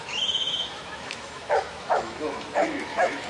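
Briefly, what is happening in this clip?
A dog barking.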